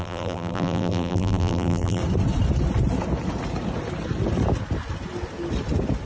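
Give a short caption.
Wind buffeting the microphone over the low rumble of an open-sided cart driving along a rough gravel track, with irregular knocks and rattles as it goes over bumps.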